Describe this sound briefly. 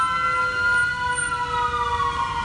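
Ambulance siren on a slow wail, loud and close.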